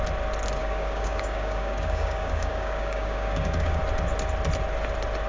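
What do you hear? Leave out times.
Typing on a computer keyboard: irregular, quick key clicks in short runs. A steady hum lies underneath.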